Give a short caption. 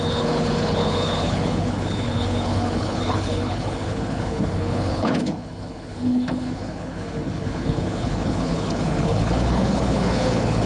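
Volvo MC skid-steer loader's diesel engine running steadily as the loader is driven into a pile of dirt to test whether its drive locks under strain.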